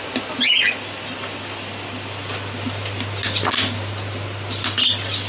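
Plastic bottle drinker knocking and rattling against a wire pigeon cage as it is fitted, with short clatters about halfway through and again near the end. A short bird squawk about half a second in, over a steady low hum.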